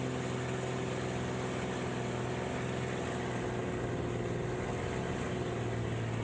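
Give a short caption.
Panzl aerobatic plane's piston engine and propeller running steadily, heard from inside the cockpit over air rushing past the canopy.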